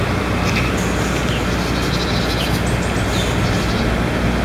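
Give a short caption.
Steady background hiss.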